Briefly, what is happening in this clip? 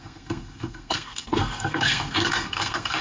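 Small clicks of a screwdriver working screws out of the Tascam 424 Mk II's circuit boards.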